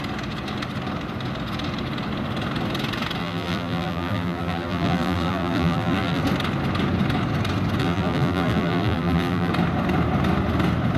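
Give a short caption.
Small narrow-gauge locomotive's engine running steadily as it hauls a short train along the track, with the rumble of its wagons on the rails.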